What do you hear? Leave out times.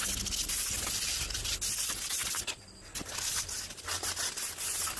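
Sandpaper rubbed by hand in quick back-and-forth strokes over a knife's zelkova-wood handle scales, a dry scratchy rasp broken by a few short pauses.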